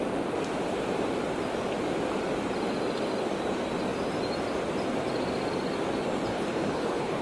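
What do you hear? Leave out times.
Rocky trout stream rushing steadily through whitewater riffles and pocket water.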